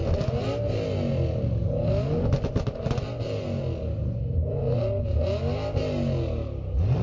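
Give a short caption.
Exhausts of an Audi RS6 V8 and a BMW M5 V10 idling steadily.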